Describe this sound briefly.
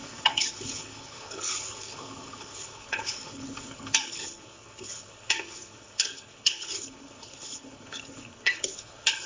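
Wooden spoon knocking and scraping against an aluminium pot, in irregular strokes, as chicken pieces are stirred in frying onions and spices, over a low sizzle.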